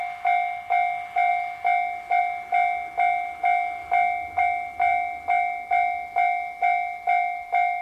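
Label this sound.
train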